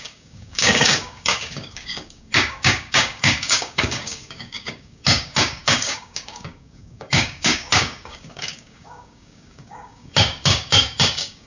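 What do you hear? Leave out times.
Claw hammer striking a chisel to chip away the edge of rotten wood flooring, in quick runs of several sharp strikes with short pauses between.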